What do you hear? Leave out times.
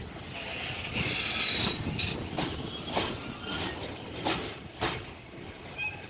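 Freight train container flatcars rolling past at speed: a steady rumble of steel wheels on rail, cut by sharp clicks as the wheelsets cross rail joints.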